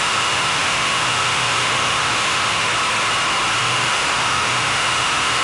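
Vintage racing snowmobile's two-stroke engine running loud and steady at low speed, heard close up from a camera mounted on the sled. The engine note dips briefly about two and a half seconds in, then picks up again.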